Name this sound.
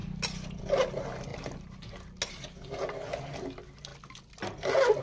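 ladle stirring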